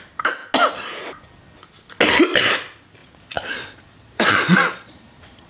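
A man coughing in several separate bursts, spaced about a second or more apart.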